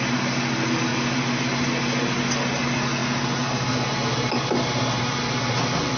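Steady hum of a powered-on Ender 3 Pro 3D printer's fans. There is a faint click about two and a half seconds in, and two sharp clicks about four and a half seconds in as the control knob is pressed.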